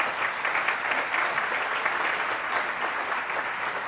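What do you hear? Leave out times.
Audience applauding, many hands clapping together; the clapping holds steady.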